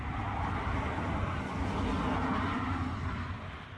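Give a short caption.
A road vehicle passing by.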